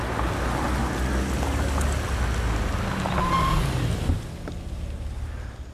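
A small Tata hatchback's engine running as the car rolls up a dirt lane, its note falling as it slows about two and a half to three and a half seconds in, followed by a sharp click.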